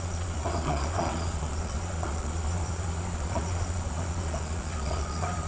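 Steady high-pitched drone of insects, typical of crickets, with a low hum underneath and a few faint short sounds about a second in.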